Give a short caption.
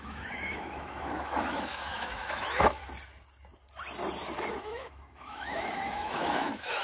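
Several large brushless electric RC cars driving on a dirt jump track: motors whining up and down in pitch as they accelerate and rev, with tyres scrabbling on the dirt and repeated sharp knocks from landings and hits.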